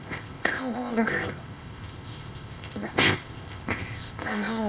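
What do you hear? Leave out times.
Chihuahuas vocalizing over a chew stick.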